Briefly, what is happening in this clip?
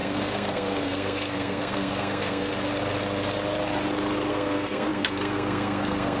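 Troy-Bilt TB360 walk-behind lawn mower running steadily while mulching dry leaves, its engine tone held even over the noise of the leaves being shredded under the deck.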